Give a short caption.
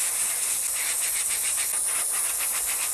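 Airbrush spraying paint onto a lure.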